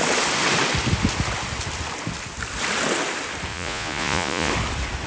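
Small lagoon waves washing up onto a sandy shore, swelling twice, with wind gusting on the microphone.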